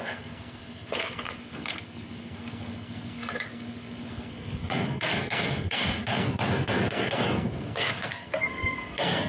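Hammer nailing split-bamboo strips onto a concrete arch: a few scattered blows in the first half, then quick, steady hammering, several blows a second, from about halfway on.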